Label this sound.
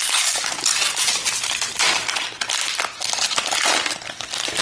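booster pack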